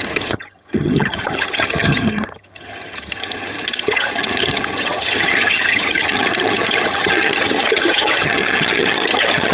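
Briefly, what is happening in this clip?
Water gurgling and sloshing around an underwater camera during snorkelling, dense with small crackling clicks.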